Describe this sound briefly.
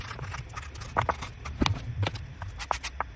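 Pencil scratching and scraping on paper, with scattered sharp clicks and taps of the tools against the drawing board.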